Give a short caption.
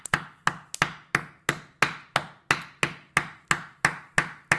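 Ball-peen hammer striking a hot steel coffee-scoop bowl set on a wooden block, dishing it out.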